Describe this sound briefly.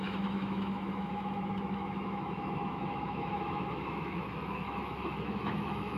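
Hyundai crawler excavator's diesel engine running steadily under digging load, a constant droning hum, with a few brief knocks and scrapes as the bucket works through wet mud and rock.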